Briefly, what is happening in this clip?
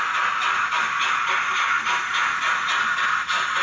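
Sound decoder of an HO-scale Roco BR52 steam locomotive model playing quick, steady steam exhaust chuffs through the model's small speaker.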